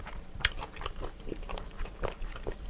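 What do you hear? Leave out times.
Close-miked eating of wide Chinese glass noodles in spicy sauce: wet chewing and small mouth clicks throughout.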